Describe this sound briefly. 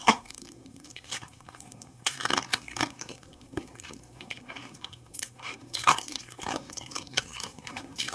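Close-miked eating sounds of a person biting and chewing galbi-sauce-glazed grilled chicken drumstick meat off the bone: irregular sticky, wet mouth smacks and bites.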